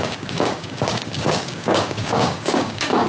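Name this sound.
footsteps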